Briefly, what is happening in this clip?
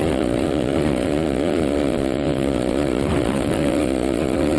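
Engine of a 2007 Honda TRX450ER sport quad, a single-cylinder four-stroke on its stock exhaust with the baffle removed, revving hard under load.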